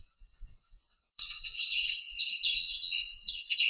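Birds chirping: quiet for about the first second and a half, then a dense run of high chirps.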